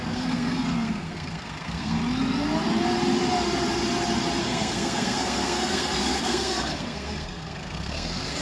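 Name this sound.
backhoe loader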